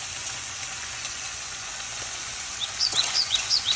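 Strips of beef frying with onion in oil in a nonstick frying pan, a steady sizzle: the meat's juices have cooked off and it is starting to brown. Near the end come a few short high squeaks as a spatula starts stirring in the pan.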